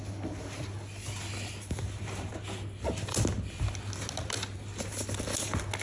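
Unboxing handling noise: a MacBook Pro's aluminium body and its cardboard box being handled, quiet at first, then from about three seconds in a run of sharp clicks and taps as the laptop is gripped and lifted out of the box tray.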